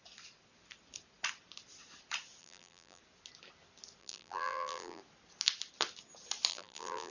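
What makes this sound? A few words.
kitten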